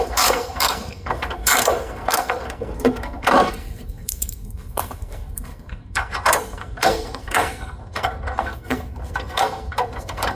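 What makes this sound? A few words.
ratchet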